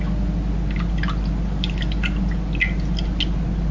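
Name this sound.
pouring liquid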